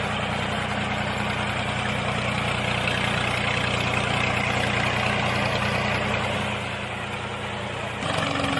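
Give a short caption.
Tractor engine running steadily at a low pitch. Its note shifts a couple of times.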